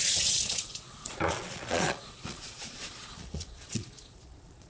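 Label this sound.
kitchen faucet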